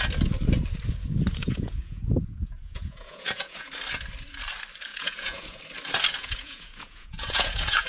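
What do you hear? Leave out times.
Metal shovels scraping and digging into dry, stony soil and tossing the dirt, in repeated irregular gritty strokes.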